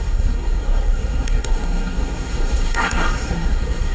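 Steady low rumble of city traffic on a rain-wet street, with a short car-horn toot about three seconds in and a couple of light clicks before it.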